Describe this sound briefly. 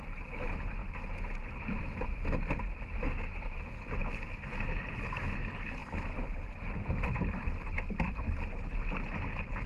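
Water rushing and splashing along the hull of a one-person outrigger canoe as it is paddled through choppy open sea, with wind buffeting the microphone. The sound is a steady, muffled rush with a low rumble.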